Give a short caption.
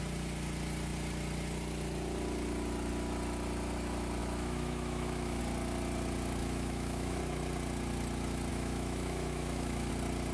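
Kohler engine of a portable generator running steadily under electrical load.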